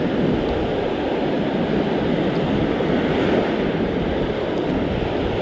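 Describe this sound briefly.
Steady rush of waves breaking on the beach, mixed with wind buffeting the microphone.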